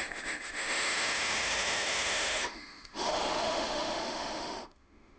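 A long, hard draw on a pod vape, with crackling clicks at the start, then after a short pause a loud, forceful exhale that trails off. The hit is a dry one: the freshly refilled wick had not soaked.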